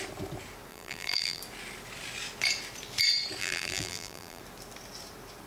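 Black iron pipe fittings and a steel pipe wrench clinking as they are handled and set down on the workbench: a few sharp, ringing metal clinks, about one, two and a half and three seconds in, the last the loudest.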